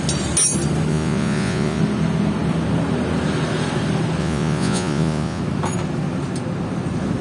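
Metal clinks from a T-handle wrench and loose parts as the aluminium cylinder head of a Suzuki GSX 150 engine is unbolted and lifted off the block. There is one sharp clank about half a second in and a few lighter clicks later, all over a steady low mechanical hum.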